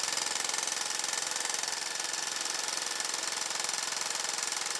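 Milwaukee M18 cordless reciprocating saw running steadily at speed, its rapid stroke pushing a rod back and forth to work a ratcheting screwdriver that slowly drives a screw. The buzz is loud and even throughout.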